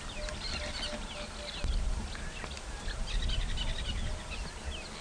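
Wild birds calling with many short chirps and a repeated low note, over low thuds of zebra hooves on dry ground, with one sharp knock about one and a half seconds in.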